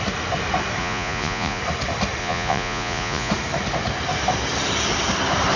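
South Western Railway Class 444 Desiro electric multiple unit passing through the station, its carriages running by with a steady rumble. The wheels give irregular clicks over the rail joints, and the noise grows louder near the end.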